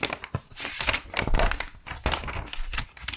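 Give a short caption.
Crinkly magazine pages being turned quickly, one after another. Each turn is a crackly rustle of paper, often with a soft thump as the page lands.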